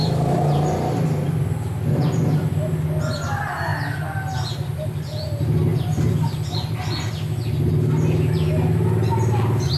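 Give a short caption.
Outdoor birdsong: small birds chirping again and again in short high notes.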